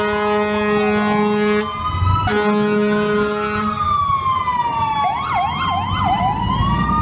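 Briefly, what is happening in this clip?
Several fire engine sirens wailing together in overlapping rising and falling sweeps, with short bursts of fast yelping.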